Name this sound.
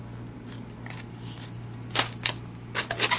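card pack wrapper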